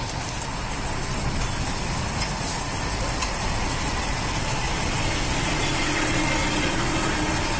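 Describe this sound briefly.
Sharp metal clanks and knocks from motorcycle crankshaft parts being struck and handled on a steel bench.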